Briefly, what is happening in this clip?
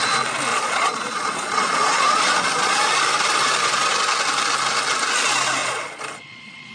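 Hobbystar 4092 1730 kV brushless motor on 6S running the RC truck's drivetrain and wheels under throttle, with a mechanical whir.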